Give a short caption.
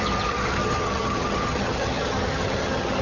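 Honeybees buzzing around an open hive: a faint, steady hum.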